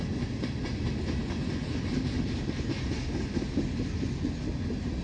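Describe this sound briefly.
Long train of empty coal hopper cars rolling past: a steady rumble of steel wheels on rail, with rapid clicking over the rail joints.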